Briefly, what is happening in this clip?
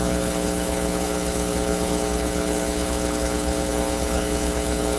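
Steady electrical mains hum with a stack of even overtones and a faint hiss; no other sound.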